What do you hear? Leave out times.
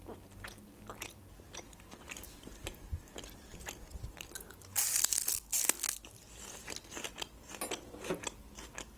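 A person eating close to the microphone: chewing and biting food, with many small wet mouth clicks.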